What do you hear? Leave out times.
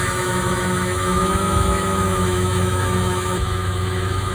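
Fan-boat drone's air propeller and motor giving a faint, steady hum that slowly fades as the boat moves away.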